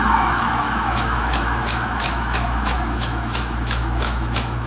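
A deck of tarot cards being shuffled by hand: a steady papery rustle of cards sliding against each other, with light quick ticks about four a second from about half a second in.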